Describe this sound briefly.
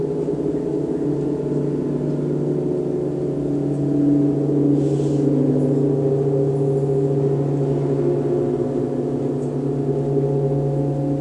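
Large Paiste gongs being played: a sustained, wavering wash of deep overlapping tones that swells several times.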